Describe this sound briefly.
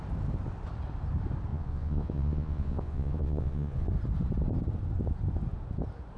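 Wind rumbling on the microphone of a handheld walking camera, with irregular light knocks through it.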